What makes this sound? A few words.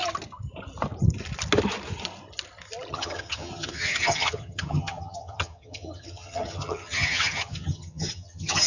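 fishing reel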